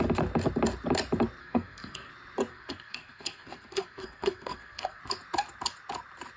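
Small screwdriver driving a long stainless steel screw into an open hard drive's head actuator assembly, making small metal clicks. The clicks come faster and louder in the first second and a half, then settle to a steady run of about three a second.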